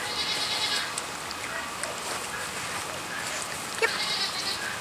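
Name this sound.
animal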